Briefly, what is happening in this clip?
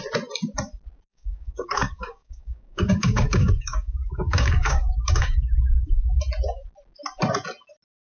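Typing on a computer keyboard.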